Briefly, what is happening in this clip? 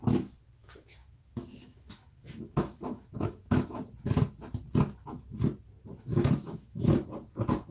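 Dressmaking scissors cutting through lace fabric.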